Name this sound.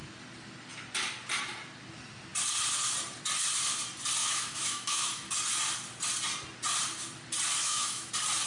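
trowel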